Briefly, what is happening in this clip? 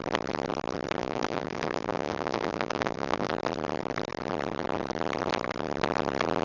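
Motorcycle engine running steadily at low speed while riding, picked up by an action camera mounted on the bike, with scattered clicks and rattles along the way.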